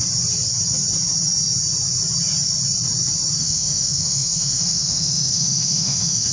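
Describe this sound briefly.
Steady chorus of insects, a dense unbroken high-pitched drone, with a low steady hum beneath it.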